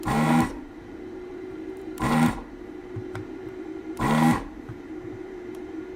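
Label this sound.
desoldering pump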